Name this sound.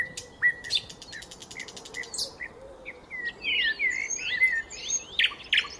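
songbird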